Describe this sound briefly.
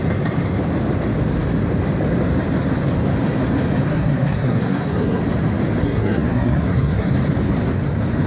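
Loaded freight cars of a fast freight train rolling past close by: a loud, steady rumble and clatter of steel wheels on the rails.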